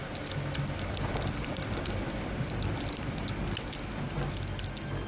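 Wind-driven snow pelting the camera and the chairlift's metal frame: many small, irregular ticks over a steady low wind rush.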